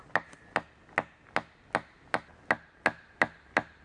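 About ten sharp, evenly spaced blows, roughly two and a half a second, of a hammer driving a felling wedge into the saw cut at the base of a western hemlock, each strike ringing briefly.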